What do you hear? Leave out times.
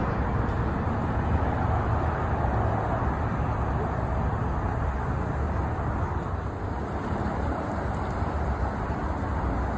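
Air ambulance helicopter's rotor and turbine noise, a steady heavy whir with a low rapid beat.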